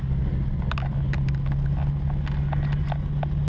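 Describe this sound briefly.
Nissan S15 Silvia drift car's engine running at a steady, unchanging note, heard from inside the cabin, with scattered light clicks and rattles.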